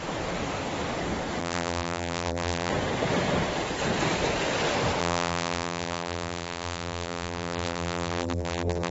三貂角, New Taipei City - sound of the waves
Coastal, Sound of the waves
Zoom H6 MS mic+ Rode NT4